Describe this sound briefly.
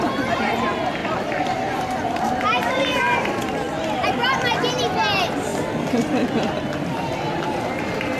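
Indistinct chatter of several people talking at once in an outdoor crowd, with no clear words.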